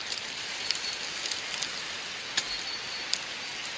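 Steady hiss of a river flowing, with a few faint short clicks as plants are handled and picked.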